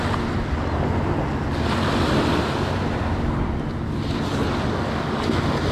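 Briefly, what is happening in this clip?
Small waves breaking and washing up on a sandy beach.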